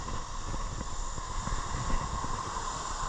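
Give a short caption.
Motorcycle on the move: a steady engine drone under continuous road and wind noise.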